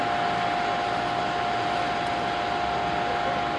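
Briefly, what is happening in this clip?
Jet airliner noise: an even hiss carrying a constant whine, with no change in pitch or level.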